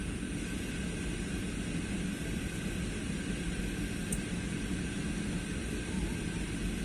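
Steady cabin drone of an Airbus A320-family jet airliner descending to land: engine and airflow noise heard from inside the cabin, with a few steady whining tones on top. One brief faint tick about four seconds in.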